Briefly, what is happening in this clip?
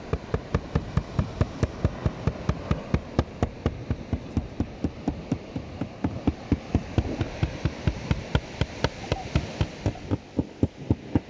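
Small metal mallet pounding squid bait on a plastic cool-box lid.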